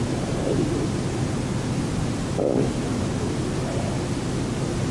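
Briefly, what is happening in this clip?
Steady hiss with a low hum, the background noise of an old lecture recording during a pause in speech.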